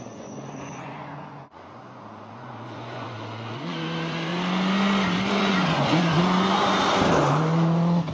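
Rally car engine running hard, growing louder about three seconds in, its note dipping briefly twice and then holding high, with a rush of tyre noise in the middle.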